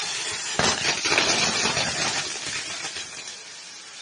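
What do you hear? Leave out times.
Firework castle burning: its spark fountains hiss steadily.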